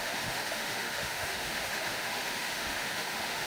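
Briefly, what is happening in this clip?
Heavy stream of water gushing from a concrete outlet and splashing into the trough below. A little before the midpoint the splashing turns brighter and hissier as a person steps under the falling water and it breaks over his body.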